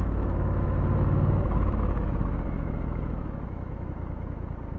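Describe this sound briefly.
Triumph Scrambler 1200 X's 1200 cc parallel-twin engine under way.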